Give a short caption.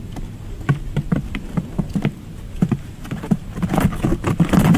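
Quail pecking grain off a cardboard trap floor: irregular light taps and patter, with a few louder clusters of knocks.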